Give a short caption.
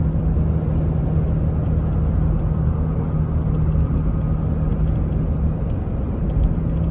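Cabin noise of a car driving along a highway: a steady low rumble of tyres and engine with a constant hum.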